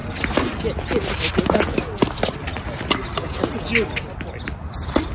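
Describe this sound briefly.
Tennis rackets striking the ball and the ball bouncing on a hard court.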